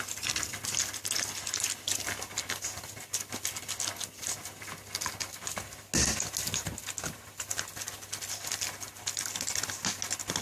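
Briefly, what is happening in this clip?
Siberian husky gnawing and crunching a hard stick-shaped chew treat, a run of small clicks and crackles from teeth on the treat, with two sharp knocks far apart.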